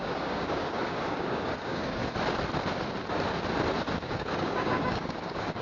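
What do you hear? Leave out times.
Wind rushing over the microphone of a motorcycle under way, with the motorcycle's engine running underneath.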